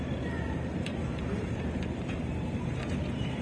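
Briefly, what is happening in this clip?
Shopping cart rolling over a tiled supermarket floor: a steady low rumble with a few light clicks and rattles, over a constant low store hum. Faint voices in the background.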